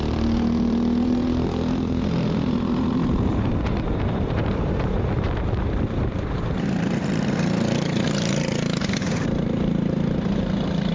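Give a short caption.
Briggs & Stratton LO206 single-cylinder four-stroke kart engines running at race pace, the engine note rising and falling as the karts brake and accelerate. The sound changes abruptly several times.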